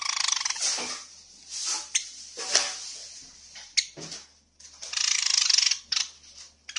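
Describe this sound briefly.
White Java sparrow calling.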